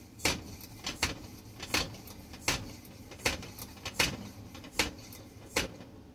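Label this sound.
air pump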